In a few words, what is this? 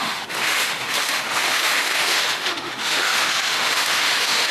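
tent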